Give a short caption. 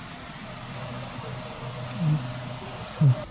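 Crickets trilling steadily at a high pitch, with a few soft knocks scattered through.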